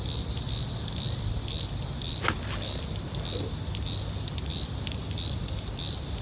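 A single sharp click about two seconds in: a 52-degree wedge striking a golf ball on a full swing. Behind it, a faint high pulsing tone and low outdoor background noise.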